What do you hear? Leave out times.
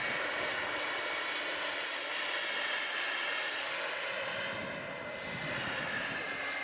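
Radio-controlled model helicopter with a gas turbine engine in flight: a steady high turbine whine with rotor noise that slowly rises and falls in pitch and loudness as the helicopter moves about.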